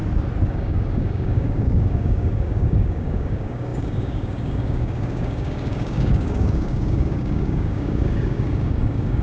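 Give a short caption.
Steady rumble and rush of a motorcycle riding through city traffic, with wind on the microphone and the surrounding vehicles' engines.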